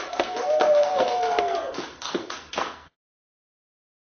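A man clapping his hands, about four to five claps a second, stopping abruptly about three seconds in. A held tone, with a second one falling in pitch, sounds over the claps for about a second and a half near the start.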